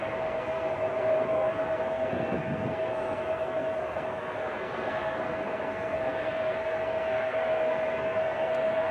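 Boeing 777-200's twin jet engines running as the airliner taxis: a steady whine over an even rushing noise.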